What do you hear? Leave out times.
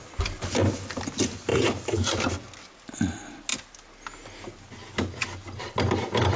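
Irregular clicks, knocks and rattles of the freezer's wire baskets and contents being handled while reaching in for the dead light bulb.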